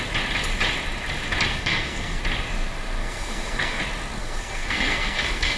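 Riding noise of a bicycle picked up by a camera on the bike: a steady low rumble with wind on the microphone and irregular rattling clicks as it rolls along the path.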